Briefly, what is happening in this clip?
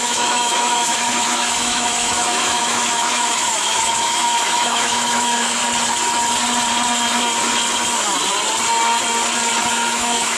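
ORPAT mixer grinder's motor running at full speed, its stainless steel jar grinding a dry ingredient into powder.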